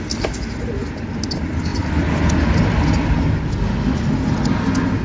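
Low rustling and rubbing handling noise with a few faint clicks, from a hand working the yellow airbag connector at the steering wheel hub right against the microphone.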